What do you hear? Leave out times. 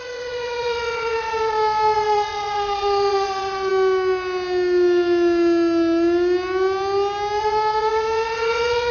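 Rooftop outdoor siren activated for a fill-in call, sounding a slow wail.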